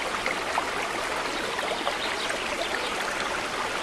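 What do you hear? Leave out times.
Steady rush of running water, like a stream.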